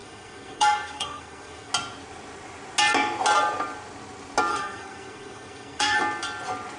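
A steel slotted spatula clanging and scraping against a large aluminium pot about once a second, each hit ringing briefly, as it stirs chicken. Under it, the chicken and ginger-garlic paste sizzle steadily in hot oil as they fry.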